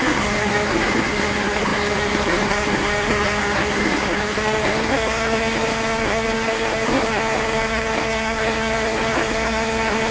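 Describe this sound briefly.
Electric motor and propeller of an FPV model aircraft, heard from the onboard camera, whining with a steady pitch.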